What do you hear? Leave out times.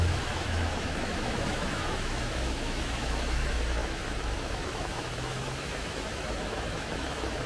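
Steady hiss of rain and traffic on a wet street.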